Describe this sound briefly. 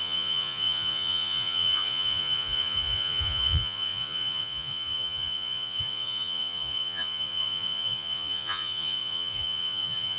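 Chorus of night insects: several steady, high-pitched trills at different pitches sounding together.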